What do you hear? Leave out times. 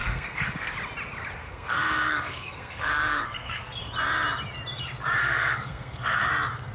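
Crows circling overhead, cawing over and over.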